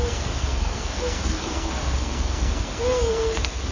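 Steady low rumble of wind on the microphone, with a few faint, low hooting bird calls over it; the longest call comes near the end.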